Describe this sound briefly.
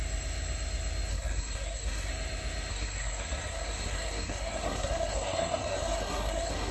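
Freightliner Class 66 diesel locomotive's two-stroke V12 engine running with a steady low rumble as the locomotive creeps slowly past, with a steady mid-pitched whine over it.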